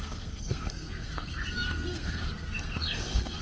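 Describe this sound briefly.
Small birds chirping in roadside trees and shrubs, short high chirps throughout, over footsteps on paving stones.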